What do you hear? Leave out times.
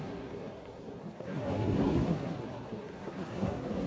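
Sea waves washing ashore.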